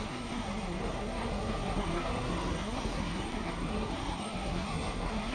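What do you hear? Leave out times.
Jet aircraft engine noise across an airport apron.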